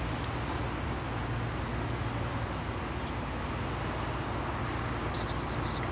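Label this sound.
rumble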